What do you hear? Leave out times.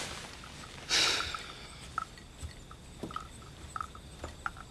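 Paper rustling as magazine pages are handled and turned, with a few scattered light taps and sharper clicks.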